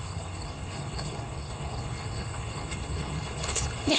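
Crickets chirping steadily. Near the end, a water balloon bursts on the grass with one short sharp pop, followed at once by a child's brief exclamation.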